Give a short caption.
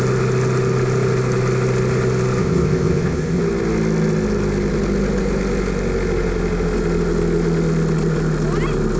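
Engine of an F Modified open-wheel race car running at low revs, close up on board, as the car slows to a crawl. The note is steady, with a few small dips and rises in pitch.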